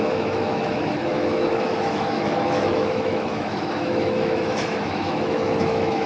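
Plastic film squeezer (screw-press dewatering machine) running steadily under load as wet shredded plastic film is fed in: a continuous mechanical drone with a steady pitched hum and a couple of light clicks.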